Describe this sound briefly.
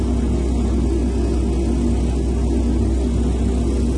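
Excavator diesel engine running steadily under load, heard from inside the cab, as it powers a hydraulic drive head screwing a steel helical pile into wet ground.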